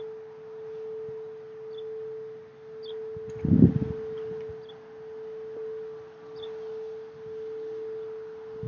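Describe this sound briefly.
Frosted crystal singing bowl being sung with a wand around its rim.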